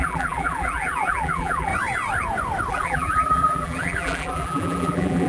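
Car alarm cycling through its tones: a fast rising-and-falling warble, about five sweeps a second, which a little past halfway switches to two steady tones alternating high and low.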